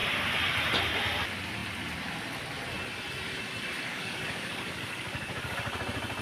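Steady hiss of heavy rain on a wet street, dropping to a softer hiss about a second in.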